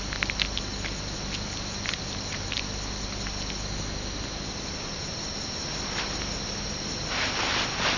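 Ghost bat moving: faint, sparse sharp clicks over a steady hiss, then a soft rustling swell with a few louder clicks near the end as it spreads its wings.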